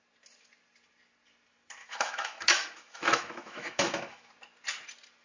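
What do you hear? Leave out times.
Tools and small hard parts clattering and clicking as they are handled and rummaged through, in irregular bursts with pauses between. A faint steady hum sits under it.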